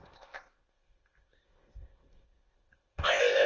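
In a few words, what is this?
dog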